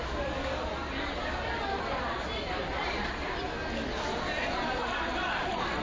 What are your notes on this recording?
Walking through the market, Traffic sound